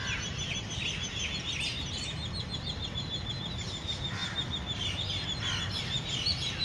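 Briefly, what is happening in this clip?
High-pitched bird calls from an Indian grey hornbill family at the nest, calling to the male hornbill.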